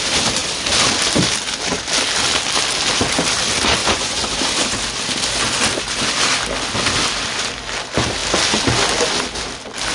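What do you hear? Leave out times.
Clear plastic bag crinkling and rustling as it is pulled off a new printer, with a few sharp knocks along the way.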